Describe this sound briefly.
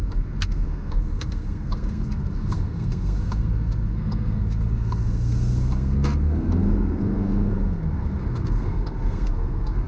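A 2020 Skoda Superb's 2.0 diesel engine and steady road rumble while driving.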